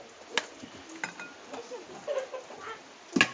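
A metal utensil knocking and scraping against an aluminium pot while cuscuz is served out into a glass bowl: a few sharp clinks, the loudest two near the end, with soft scraping between them.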